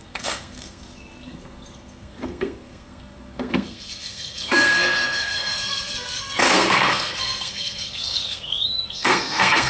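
Old Kinetic Honda scooter's two-stroke engine being turned over by its electric starter without catching: a short crank with a thin whine that ends in a sharp click, then a longer crank from about nine and a half seconds in, with fast, even pulses that stop near the end. The owner takes the failure to start as due to the scooter standing unused for days with the choke off.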